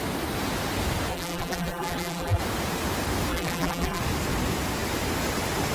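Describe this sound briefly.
Rhine Falls' white water rushing as a steady, loud wash of noise.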